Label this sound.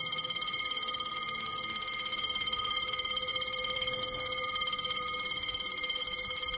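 level crossing bell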